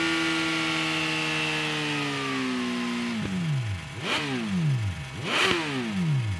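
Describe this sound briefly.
Suzuki GSX-S 1000's inline-four engine running through an SC-Project CR-T slip-on muffler, revved with the rear wheel spinning. The revs climb and hold, fall back.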